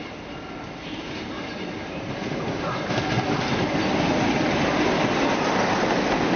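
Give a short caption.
A diesel-hauled train of passenger coaches passing close by, led by a Class 47 locomotive.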